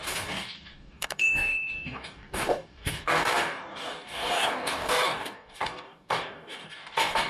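Aluminium foil drip pan crinkling and scraping against the stainless-steel grill as it is pushed into place, a run of irregular rustles and knocks. A short high ring about a second in.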